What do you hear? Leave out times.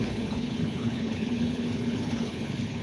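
Indian Railways LHB passenger coaches rolling past: a steady rumble of wheels on rail.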